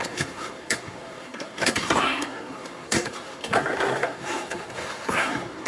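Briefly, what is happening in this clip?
Hands pushing wires into a plastic under-cabinet LED light fixture: scattered clicks, light knocks and rustling of plastic and wire.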